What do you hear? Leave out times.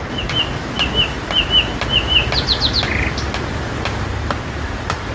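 A small songbird calling: a run of short repeated chirps.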